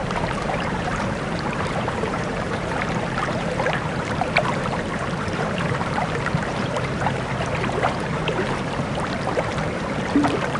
ZoomH4npro posé sur une pierre au milieu du Sierroz à son plus bas niveau suite à la sécheresse.
Auvergne-Rhône-Alpes, France métropolitaine, France, 30 July 2022, 10:50